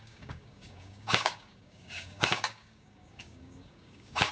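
Three sharp shots from a target-shooting game gun, spaced about one to two seconds apart.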